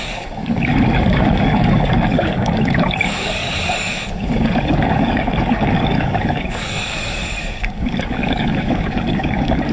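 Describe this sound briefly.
Scuba diver breathing through a regulator underwater, heard through the camera housing.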